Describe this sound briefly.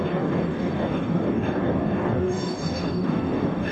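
Freight train of empty covered cement hoppers rolling past, wheels clicking over the rail joints.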